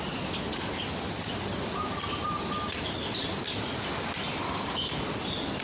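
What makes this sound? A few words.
birds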